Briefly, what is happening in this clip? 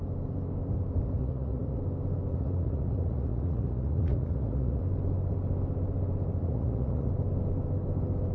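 Steady drone of a truck's engine and tyres heard from inside the cab while cruising on the highway.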